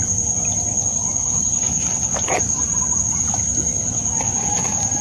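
Steady high-pitched insect chorus, one unbroken pitch, with a faint click about two and a half seconds in.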